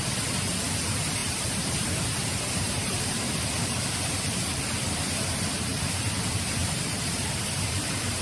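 Steady, even hiss over a low rumble, unchanging throughout, with no distinct events: constant background noise.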